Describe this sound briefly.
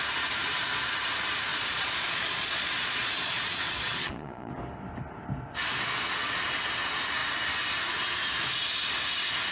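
Blast cabinet gun hissing steadily as it blasts rust off a Tonka forklift part.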